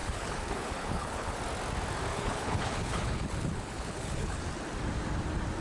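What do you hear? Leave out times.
Steady wind and road rumble from riding an electric kick scooter along a city street, with car traffic around it.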